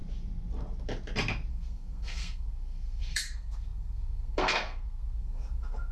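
A few knocks and scrapes of PVC pipe and fittings being handled on a workbench, the loudest about four and a half seconds in, over a steady low hum.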